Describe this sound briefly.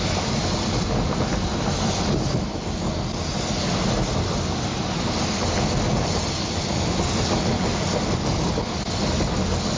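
Steady road noise inside a moving car: tyres running on the wet wood-plank road deck of the Oliver Bridge, with a low engine and drivetrain hum beneath a constant hiss.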